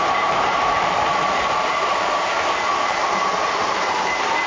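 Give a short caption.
Lionel model trains running on the layout track: a steady whir of wheels and motors, with a thin whine that wavers slightly in pitch.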